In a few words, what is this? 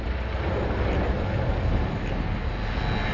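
wind noise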